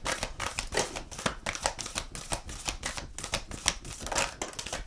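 A deck of tarot cards being shuffled by hand: a quick, irregular run of light card-on-card clicks and slaps.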